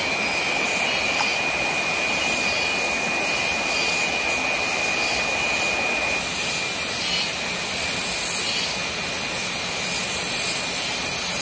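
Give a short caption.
Insects calling: a steady high-pitched buzz over an even hiss.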